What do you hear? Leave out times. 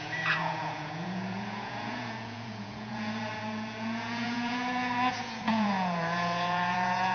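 A hill-climb car's engine revving hard up the course.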